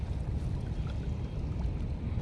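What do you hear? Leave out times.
Water sloshing and splashing as a fishing net is dragged and lifted in shallow muddy water. There are a few sharp splashes over a steady low rumble.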